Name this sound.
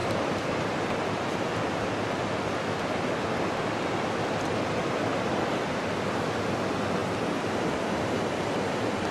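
river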